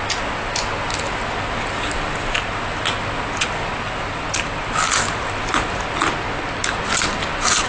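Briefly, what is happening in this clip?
Close-miked eating of fried bacem fish.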